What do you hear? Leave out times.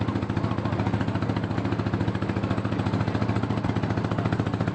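The inboard engine of a wooden river boat running steadily under way, with water rushing and splashing along the hull.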